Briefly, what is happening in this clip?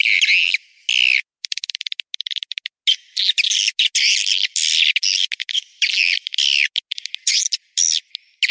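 Swiftlet call track (suara panggil walet), a lure sound played to draw swiftlets into a swiftlet house: dense, high-pitched twittering chirps with no low end, in quick runs broken by short silent gaps.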